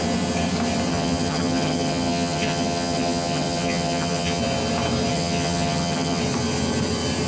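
Electric slide-out motor of a fifth-wheel RV running steadily as the slide room retracts: a constant mechanical hum with a few faint clicks.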